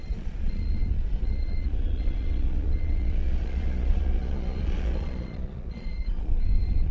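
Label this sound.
ambulance siren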